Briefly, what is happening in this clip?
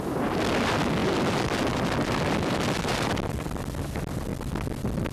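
Jet ski engine running at a steady drone.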